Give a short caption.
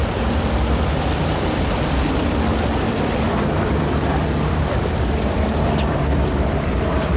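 Steady city street noise: a low rumble of traffic and engines under an even hiss, holding a constant level.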